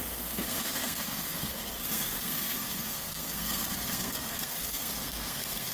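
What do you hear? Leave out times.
A Weco Zauber Lichter hand-held firework stick burning, its spark-throwing head giving off a steady sizzling hiss.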